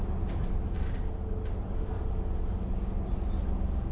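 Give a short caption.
Inside an Alexander Dennis Enviro400 double-deck bus under way: the diesel engine and drivetrain drone steadily.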